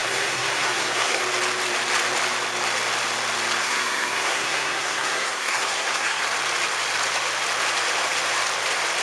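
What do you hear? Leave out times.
Sea-Doo GTX personal watercraft running at speed: a steady engine and jet drone under the rushing hiss of its wake spray.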